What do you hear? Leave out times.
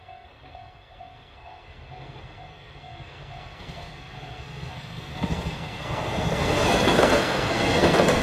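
Japanese level-crossing warning bell ringing in a steady repeating ding while a diesel train approaches and passes over the crossing.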